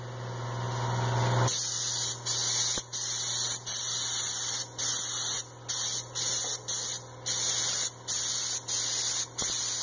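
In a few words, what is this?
spray gun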